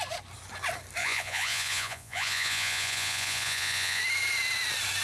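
Electric motor and drivetrain of a battery-powered RC monster truck: a few short whirs, then from about two and a half seconds in a steady high whine at full throttle as the wheels spin in loose sand, throwing up dust.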